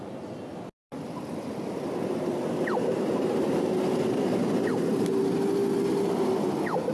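Road traffic passing, building to a box truck's engine going by close, loudest about five and a half seconds in. Three short falling whistles, about two seconds apart, sound over it.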